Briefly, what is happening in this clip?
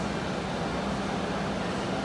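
5-axis CNC router spindle running while its bit cuts a curved wooden part: a steady hum over a constant hiss.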